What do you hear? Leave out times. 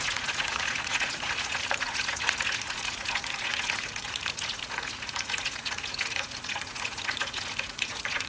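Skinless chicken pieces deep-frying in hot oil in a wok, the oil sizzling and crackling with many fine pops. It grows gradually quieter as the pieces are lifted out with a metal skimmer.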